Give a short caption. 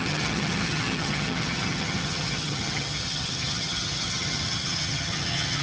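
Motorcycle on the move, engine running under heavy wind rush over the microphone.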